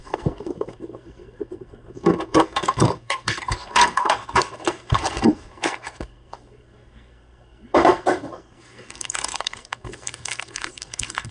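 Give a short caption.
Plastic wrapping being torn off a sealed trading card box, with the box's packs and wrappers crinkling and clicking as they are handled. It comes in irregular bursts.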